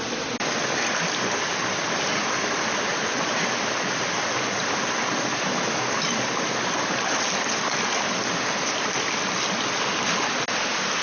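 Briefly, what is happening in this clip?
Shallow rocky stream running and trickling steadily over stones.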